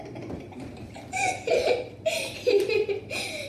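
Children laughing in several short bursts, starting a little under one and a half seconds in.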